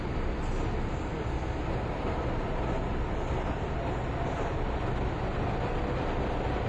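MTR M-Train metro car running through a tunnel, heard from inside the carriage: a steady, loud rumble of wheels and running gear.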